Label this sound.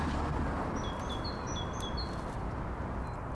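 bird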